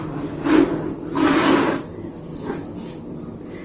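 Wooden spatula spreading thick cornbread batter in a metal baking pan: two soft scrapes, a short one under a second in and a longer one at about a second and a half.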